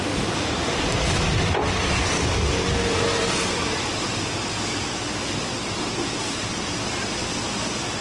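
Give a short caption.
Dumpling shop background: a steady noise bed with faint voices, broken by a few sharp clicks and knocks of handling.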